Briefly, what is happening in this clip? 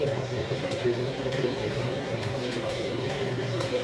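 Small drum coffee roaster running with a steady mechanical hum, while the beans inside pop with scattered, irregular sharp cracks. This crackling is first crack, the cue to lower the burner and open the exhaust valve.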